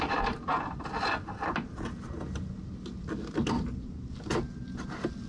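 Hand work on a snowmobile's drive shaft: metal parts rubbing and scraping as the small brass bearing holder is worked into place, with two sharp clicks about three and a half and four and a half seconds in.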